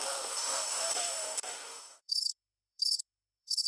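Housefly buzzing with a wavering pitch, fading out about two seconds in. Then a cricket chirps three times, short high-pitched chirps about 0.7 seconds apart.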